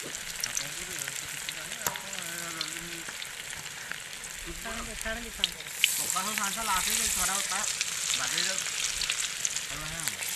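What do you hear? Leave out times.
Hot oil sizzling in a kadai: a steady hiss with scattered small pops and crackles as food fries.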